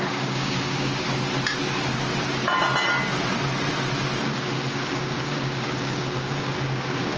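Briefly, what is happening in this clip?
Food sizzling steadily over heat.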